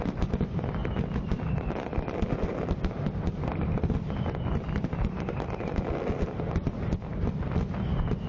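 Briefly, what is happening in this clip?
Fireworks display in a dense, continuous barrage: shells and mortars bursting and crackling without pause, loud throughout.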